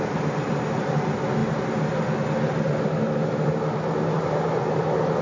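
Steady drone of a small propeller airliner's engines and propellers, heard inside the cabin as the plane rolls along the runway after landing, with a steady low hum and a higher tone over the rush of noise.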